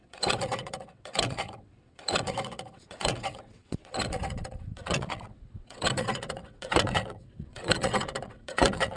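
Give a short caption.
Magnetic Flagman wigwag crossing signal mechanism running.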